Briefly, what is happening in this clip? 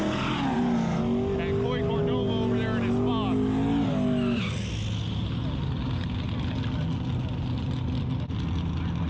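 Drag car doing a burnout: its engine is held at high revs, the pitch wavering, over the hiss of spinning tyres.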